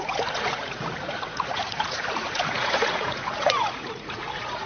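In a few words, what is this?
water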